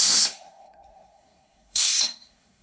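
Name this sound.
pneumatic cylinder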